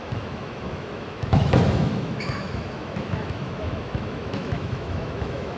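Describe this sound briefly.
Volleyballs being spiked and slapping onto the court during hitting practice.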